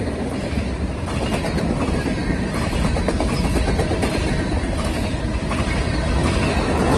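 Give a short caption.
Freight cars of a mixed freight train rolling past close by, the wheels clicking and clattering on the rails in a steady rhythm over a continuous rumble.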